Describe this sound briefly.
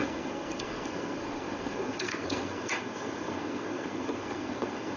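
Scattered small clicks and taps of a plastic hook against the plastic pegs of a rubber-band loom as rubber bands are hooked and pulled over.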